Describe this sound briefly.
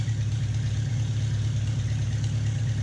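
Farmall Cub's four-cylinder flathead engine idling steadily on its first test run after a rebuild with new piston rings and head gasket.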